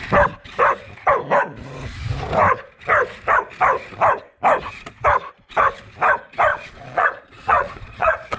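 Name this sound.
dog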